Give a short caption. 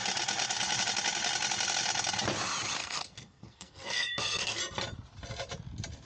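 Cordless drill with a small twist bit drilling through metal plate.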